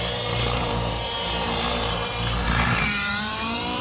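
Radio-controlled model helicopter flying aerobatics, its motor and rotor making a steady whine. About three seconds in the pitch climbs as it manoeuvres.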